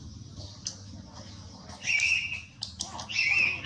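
Baby long-tailed macaque giving short high-pitched squeaks: one at the start, then two louder ones about two and three seconds in, with a few sharp clicks between.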